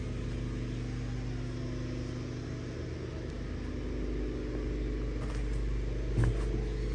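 Turncrafter Commander variable-speed wood lathe running empty, its motor giving a steady hum of several level tones. A single knock sounds near the end.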